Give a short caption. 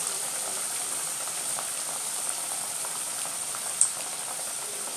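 Radish and chana dal vadai deep-frying in hot oil: a steady sizzle with scattered small pops.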